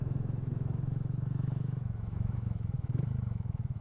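Honda Grom's 125 cc single-cylinder four-stroke engine running steadily at low revs, heard from the rider's helmet microphone.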